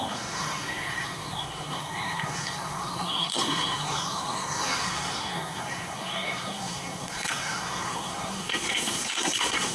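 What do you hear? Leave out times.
Float rod cast out over a lake.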